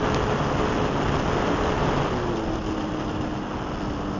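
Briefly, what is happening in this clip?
Radio-controlled model Zlin plane in flight, heard from its onboard camera: its engine running under heavy rushing airflow.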